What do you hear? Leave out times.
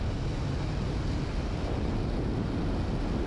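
Wind rushing over the microphone during a fast zipline flight, a loud steady rush heaviest in the low end, with the trolley running along the steel cable.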